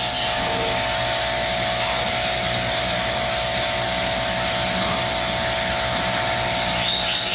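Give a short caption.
Steady hum of the aquarium's pump or filter.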